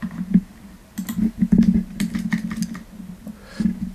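Scattered clicks and taps from a computer mouse and keyboard being worked, over a low steady hum.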